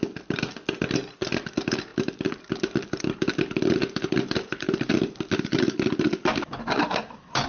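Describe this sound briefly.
Popcorn kernels pouring into a pot of melted butter and oil.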